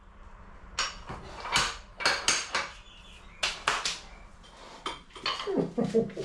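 Metal tools being handled and set down: irregular sharp metallic clinks and knocks, with no power tool running.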